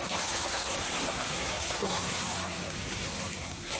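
Lake water lapping and sloshing at the shoreline rocks and around a person wading waist-deep.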